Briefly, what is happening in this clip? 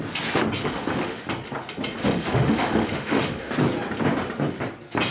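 Boxing sparring.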